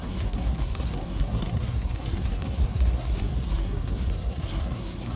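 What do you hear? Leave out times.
Steady road noise inside a moving car in heavy rain: low engine and tyre rumble on the wet freeway, with rain hitting the windshield.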